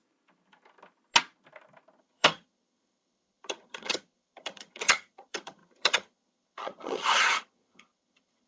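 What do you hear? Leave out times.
Mini magnetic balls clicking as they snap onto one another, with bursts of rattling and scraping as clusters of balls are pushed and slid together.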